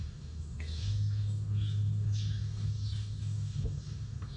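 Small birds chirping in a mangrove forest, with quick high calls that drop in pitch, several a second, over a steady low hum that grows louder about a second in. There is a single sharp click just before the end.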